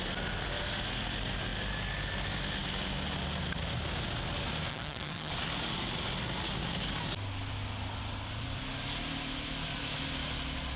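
Ferrari FF's V12 running as it pulls away through traffic. After an abrupt cut about seven seconds in, a Lamborghini Aventador's V12 idles with a steady low drone.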